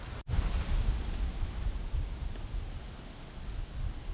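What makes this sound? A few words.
wind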